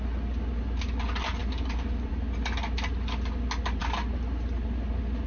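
Makeup products being handled: a quick, uneven run of about a dozen light clicks and taps, from about a second in to nearly four and a half seconds in, over a steady low hum.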